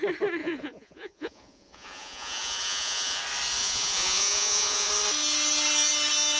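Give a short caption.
Corded oscillating multi-tool with a triangular sanding pad starts up, runs steadily while sanding paint off the base of a sailboat mast.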